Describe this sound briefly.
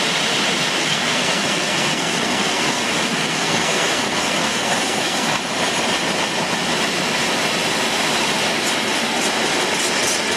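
Long freight train of open box wagons and tank wagons rolling past, a steady loud rumble and rattle of wagons and wheels on the rails.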